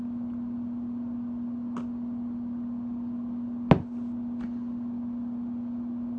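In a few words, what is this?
handling noise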